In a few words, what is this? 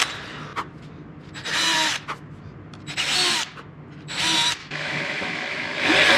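drill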